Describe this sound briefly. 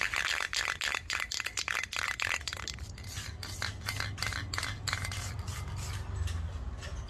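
Hand scraping strokes on the steel of an old army shovel.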